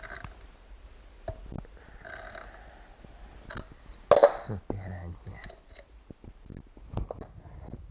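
Light clicks of a hand tool and small metal parts being worked on a leaf blower's engine block, with brief low murmured vocal sounds near the start and in the middle. A single loud short burst of noise comes about halfway through and is the loudest sound.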